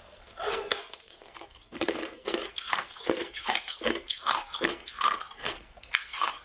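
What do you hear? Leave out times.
Crushed hard ice being bitten and chewed: a dense, irregular run of sharp crunching cracks.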